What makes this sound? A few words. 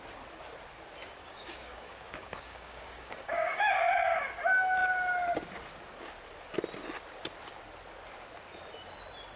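rooster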